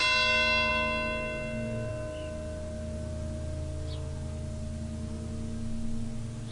merkholtz, saint-barhelemy church, bells
At the church on a early summer saturday afternoon. The bells of the Saint- Barhelemy church and the sonorous sound of a lawnmower.
Merkholtz, Kirche Sankt Barthelemy, Glocken
Bei der Kirche an einem frühen Samstag Nachmittag im Sommer. Die Glocken der Sankt-Barthelemy-Kirche und der sonore Ton eines Rasenmähers.
Merkholtz, église, cloches
L’église, un samedi après-midi au début de l’été. Les cloches de l’église Saint-Barthélemy et le bruit intense d’une tondeuse à gazon.
Project - Klangraum Our - topographic field recordings, sound objects and social ambiences